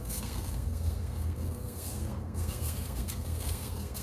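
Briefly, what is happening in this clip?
Fingers rubbing and scraping powder on a plate close to the microphone, in short irregular strokes, over a steady low hum.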